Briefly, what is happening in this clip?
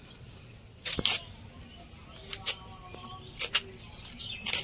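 Crisp, irregular crunches of raw cabbage leaves being sliced against a boti.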